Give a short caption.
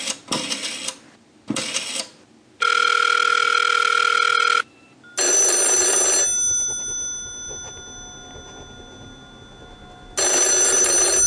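Rotary telephone being dialled, a few short runs of clicking.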